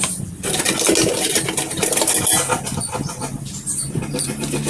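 Irregular small clicks, scrapes and rattles of metal and plastic parts as a rice cooker's switch and thermostat assembly is handled and lifted out of the cooker body.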